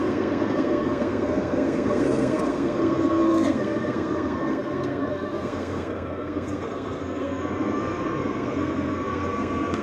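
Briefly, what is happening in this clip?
Road traffic and engine noise heard from inside a moving car's cabin: a steady drone with a few held engine tones.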